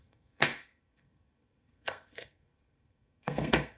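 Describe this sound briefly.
White expanded PVC (foam board) letter pieces being set down and shifted by hand on a paper template over a workbench.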